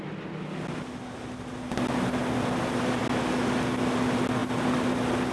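A motor running steadily with a low hum and rushing wind noise at sea, stepping higher about a second in and louder about two seconds in.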